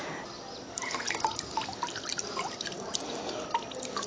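Bitter orange juice dripping from a squeezed fruit half into a steel bowl of water: faint, irregular small drips starting about a second in.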